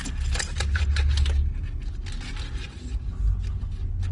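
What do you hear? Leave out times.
Scattered soft clicks and rustles of plastic-sheathed wiring harness and rubber hoses being handled and pushed into position in an engine bay, over a low steady hum.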